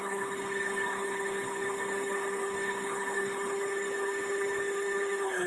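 Electric motor of a radio-controlled model fishing boat running with a steady high whine, its pitch falling near the end as it slows.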